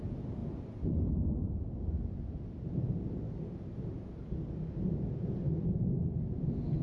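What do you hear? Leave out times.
Thunder rumbling and rolling in long, surging waves during a thunderstorm, with rain falling.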